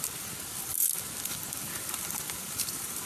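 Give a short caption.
Dry plant material and split bamboo sticks being handled.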